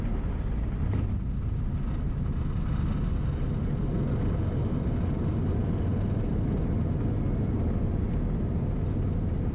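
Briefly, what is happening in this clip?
Airbus A320 rolling out on the runway after landing: a steady low rumble of the decelerating airliner.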